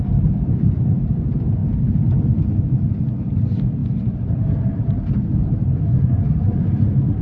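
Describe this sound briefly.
Steady engine and road rumble heard from inside a moving vehicle.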